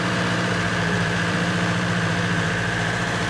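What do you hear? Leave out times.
Massey Ferguson 3075's 90 hp turbocharged Perkins diesel engine working under load while pulling a three-furrow Vogel & Noot plough through light fen silt.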